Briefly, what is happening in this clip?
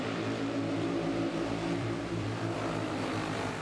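Several small racing-kart engines buzzing together as a pack of karts laps the track, their mixed pitches rising and falling and the sound swelling a few times as they pass.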